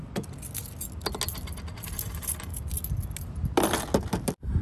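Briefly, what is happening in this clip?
Keys jangling and small metal clicks as a keychain bottle opener works at the crown cap of a glass soda bottle.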